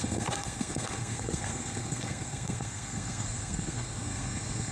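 A horse's hooves beating on a sand arena: a scatter of sharp clicks, thickest in the first second and sparser after.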